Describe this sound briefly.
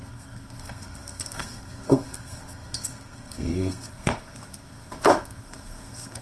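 Trading cards being handled and tapped on a table: scattered light clicks and taps.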